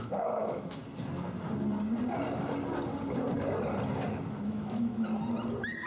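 Dogs vocalising as they play together, with a run of short, high, falling whines near the end.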